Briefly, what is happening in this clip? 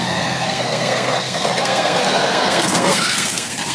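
Traxxas Stampede VXL RC monster truck's brushless electric motor whining, its pitch rising and falling again and again with the throttle.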